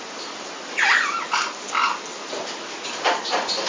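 A pet parrot making three soft, short calls between about one and two seconds in.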